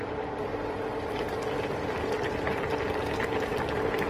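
Spicy hotpot broth bubbling at a steady boil in an electric hot pot, with many small popping bubbles over a steady low hum.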